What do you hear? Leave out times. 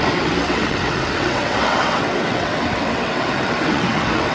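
Dyson Ball Animal 2 upright vacuum cleaner running steadily.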